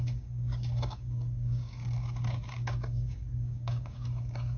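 Scissors snipping the edge of a sheet of white cardstock: a few faint, sparse snips, over a steady low hum.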